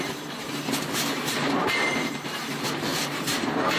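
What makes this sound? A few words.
forging hammer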